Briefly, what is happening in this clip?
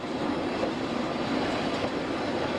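Train riding along the track, heard on board: a steady rolling rattle of wheels on rail, broken by many irregular clicks and knocks.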